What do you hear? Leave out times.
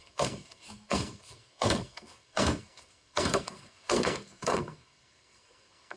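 Wood being chopped by hand.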